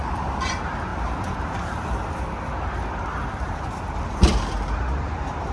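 Steady low outdoor rumble, with a single sharp thump about four and a half seconds in as flat-pack boxes are loaded from a trolley into the open cargo area of an SUV.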